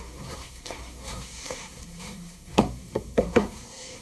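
Light handling noise of sheet-material workpieces being nudged into line by hand: faint rubbing, then about four quick small knocks of board against board a little under three seconds in, over a faint low hum.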